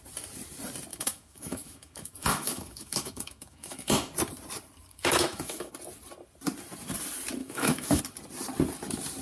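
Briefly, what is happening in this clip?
A cardboard box being cut open and handled: a blade scraping and slitting along the cardboard, rustling, with several sharp knocks along the way.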